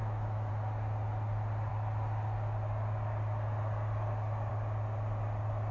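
Steady drone of a single-engine light aircraft's piston engine and propeller, heard inside the cabin in level cruise: one constant low hum under a rushing hiss, unchanging throughout.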